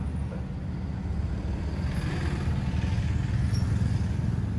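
Truck engine idling with a steady low hum, a little louder with some added hiss from about two seconds in.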